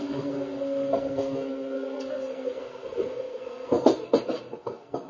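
Seibu 2000 series electric train running, with a steady multi-tone hum from the drive that fades out about three seconds in. About four seconds in comes a short cluster of sharp knocks.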